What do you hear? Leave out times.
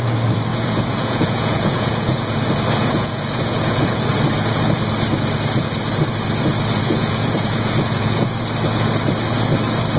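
Heavy rain pelting a moving car's roof and windshield, heard from inside the cabin as a steady, dense hiss, with a low hum beneath.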